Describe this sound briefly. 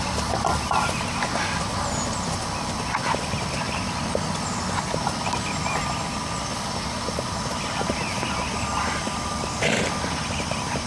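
Tennessee Walking Horse's hoofbeats on grass as it is ridden at a walk.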